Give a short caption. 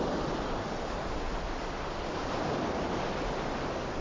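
Rough surf breaking and washing up a sandy beach in strong wind, swelling and easing in several surges, over a steady low rumble of wind on the microphone.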